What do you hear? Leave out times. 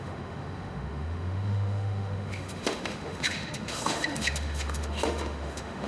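Tennis racket strikes on the ball during a rally.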